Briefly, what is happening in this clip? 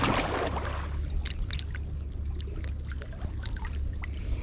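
Water sloshing and trickling.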